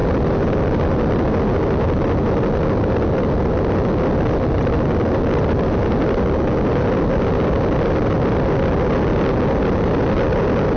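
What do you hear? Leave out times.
Kolb Mark III ultralight's engine running steadily during the climb-out after takeoff, heard close up from under the wing with wind rush over the microphone.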